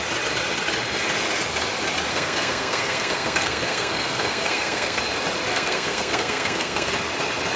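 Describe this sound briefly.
A steady, even rushing noise with a faint thin high whine running through it.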